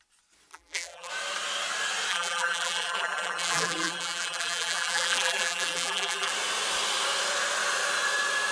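Black & Decker heat gun switched on with a click about half a second in, then running steadily, its fan blowing hot air with a faint steady whine as it heats a Perspex sheet for bending.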